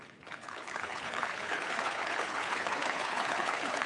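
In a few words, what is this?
applause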